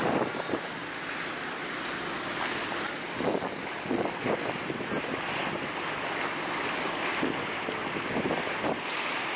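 Wind buffeting the microphone over the steady rush of choppy sea water past a moving boat, with several irregular louder gusts.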